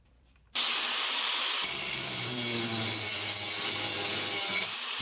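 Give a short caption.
Electric angle grinder spinning up and grinding down the side of a metal dirt-bike foot peg clamped in a vise, in two long passes with a brief pause between.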